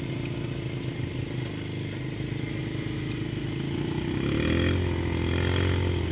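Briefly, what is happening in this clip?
ATV engine running over rough ground.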